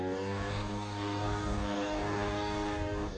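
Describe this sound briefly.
Single-cylinder engine of a Zongshen-powered 160 cc pit bike at full race throttle, its pitch climbing through each gear and dropping back at every upshift or lift for a corner.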